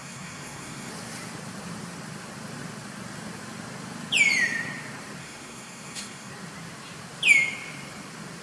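A bird calls twice, about three seconds apart, each call a short sharp note sliding down in pitch. A faint tick falls between the two calls.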